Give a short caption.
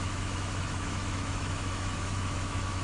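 Vehicle engine running steadily, heard from inside the cab: a constant low hum with an even hiss over it.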